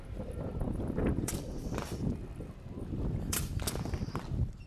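Compressed-air cannons on radio-controlled model warships firing small balls: four sharp pops in two pairs, the pairs about two seconds apart, over a steady low rumble.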